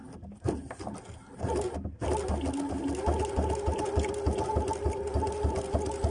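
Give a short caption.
Pfaff Performance Icon computerized sewing machine stitching through two layers of leather.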